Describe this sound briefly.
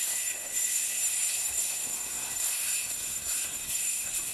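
Electric angle grinder running steadily with a high whine, its disc grinding the edge of a thin iron-sheet strip in short passes, the rasping hiss coming and going as the strip is pressed on and eased off.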